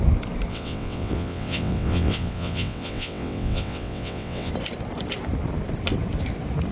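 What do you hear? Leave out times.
Long-nosed utility lighter clicking irregularly, more than a dozen times, as it is triggered at a gas fire pit's burner ring. No whistle comes from the new gas line.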